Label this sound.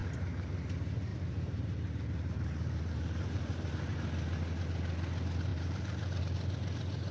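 train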